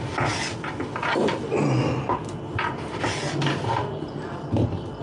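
Kitchen knife knocking on a wooden cutting board while slicing a tomato: about five sharp knocks at uneven intervals.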